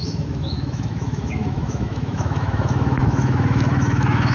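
Small motorcycle engine running with a fast even pulse, getting steadily louder as it approaches. A single sharp click about three seconds in.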